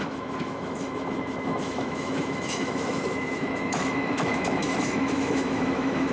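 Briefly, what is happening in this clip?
A Stadler FLIRT diesel multiple unit approaching and running slowly past at close range.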